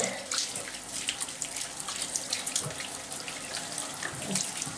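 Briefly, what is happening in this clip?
Water poured from a cup over a dog's wet coat in a bathtub, splashing and trickling steadily into the tub.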